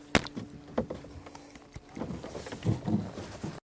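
Sharp knocks and clicks of a landed trout and tackle being handled in a boat, over a faint steady hum in the first half. The sound drops out completely just before the end.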